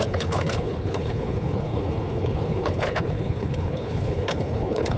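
Steady low hum from a powered-on Jaguar I-Pace electric car standing with its driver's door open, with a scattering of light clicks and taps.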